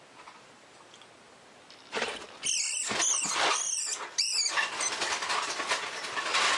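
A young rat (a fuzzy) squealing in a quick series of four or five high shrieks, each rising and falling in pitch, starting about two seconds in as a Dumeril's boa seizes and coils around it. Then comes the scrabbling and rustling of the struggle against the plastic feeding tub.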